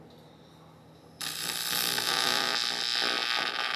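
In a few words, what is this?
welding arc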